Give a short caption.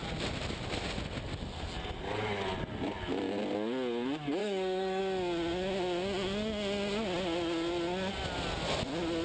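85cc-class motocross bike engine at race pace, revving up through the gears and dropping back as the throttle is rolled off and opened again.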